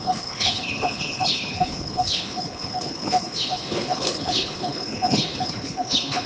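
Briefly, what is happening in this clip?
Insects trilling: a steady high-pitched tone and a lower pulsing buzz.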